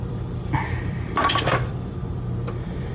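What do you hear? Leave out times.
Objects being handled.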